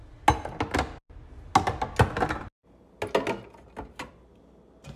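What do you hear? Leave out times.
Groceries, drink cans and fruit being set down and slid into woven and clear plastic fridge storage bins.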